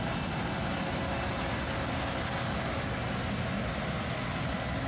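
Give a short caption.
Case IH 2388 combine's diesel engine and threshing machinery running steadily as it harvests corn.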